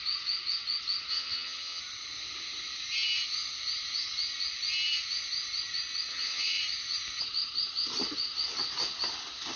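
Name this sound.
forest ambience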